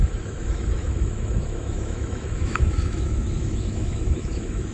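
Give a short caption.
Pondside ambience: a steady high insect buzz over a low rumble.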